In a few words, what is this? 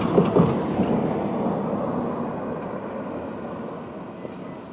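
car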